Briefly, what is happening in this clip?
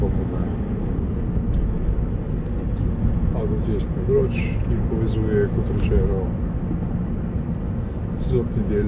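Steady road and engine noise inside a moving car's cabin, a continuous low rumble.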